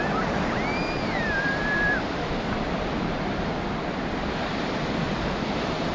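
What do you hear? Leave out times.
Sea surf washing steadily onto a sandy beach as small waves break and run up the sand.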